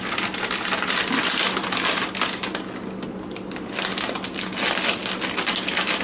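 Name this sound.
plastic bag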